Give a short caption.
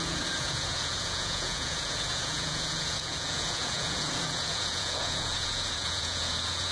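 Beef pieces frying in hot oil with onions in a steel pot, a steady sizzle with a low hum beneath it.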